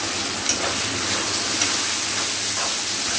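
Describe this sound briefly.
Mung dal, green peas and onion sizzling in hot oil in a metal kadhai while a metal spoon stirs them, with a steady frying hiss.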